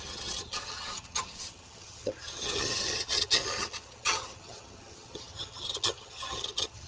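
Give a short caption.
Odenwolf W machete's blade drawn along dry aspen like a drawknife: faint repeated scraping and shaving strokes with a few sharp ticks as the edge bites into the hard wood.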